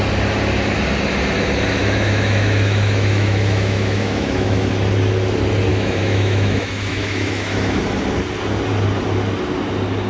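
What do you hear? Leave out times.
Class 156 Super Sprinter diesel multiple unit, its Cummins underfloor diesel engines running at a steady idle.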